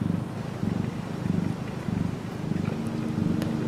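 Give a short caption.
Maine coon mother cat purring steadily while nursing her newborn kittens, a continuous pulsing rumble, with a few faint clicks over it.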